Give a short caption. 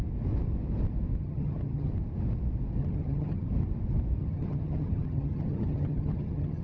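Steady roar inside the cabin of an Airbus A320 on descent: engine and airflow noise, heaviest in the low end.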